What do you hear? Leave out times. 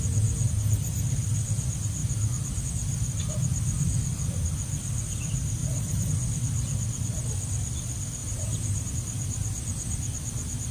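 Crickets trilling in a steady, high, pulsing chorus over a low background rumble.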